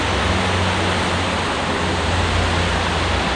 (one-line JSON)
{"title": "Favoriten, Wien, Österreich - underpass, main train station", "date": "2013-03-25 16:45:00", "description": "ambience of the underpass at the main train station - it´s used by car traffic, cyclists and pedestrians. You can also hear construction noise (the station is under construction) and the humming of the Gürtel-traffic\n- recorded with a zoom Q3", "latitude": "48.18", "longitude": "16.38", "altitude": "207", "timezone": "Europe/Vienna"}